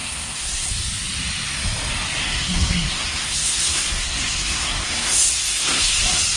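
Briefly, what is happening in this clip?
Aerosol spray-paint can hissing as steel roller stands are sprayed black, with wind rumbling on the microphone.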